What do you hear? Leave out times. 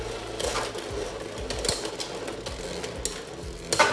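Two Beyblade X spinning tops, RhinoHorn and Phoenix Wing, spinning and clashing in a plastic Beyblade X stadium: rapid clacking of top against top and against the stadium wall.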